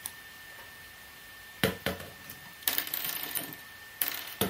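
Plastic K'nex pieces clicking and rattling as they are handled and snapped together: two sharp clicks about two seconds in, a short rattle, then two more clicks near the end.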